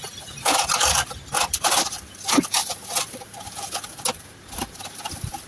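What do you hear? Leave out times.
Wet, runny concrete being scooped from a plastic bucket and scraped into the base of a hollow metal post, in irregular scrapes, slops and light taps. The sounds come in busier stretches with quieter gaps between.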